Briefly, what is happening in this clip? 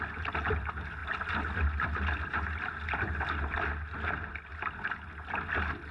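Water rushing and splashing along the hull of a Laser sailing dinghy under way, with wind buffeting the microphone in a steady low rumble.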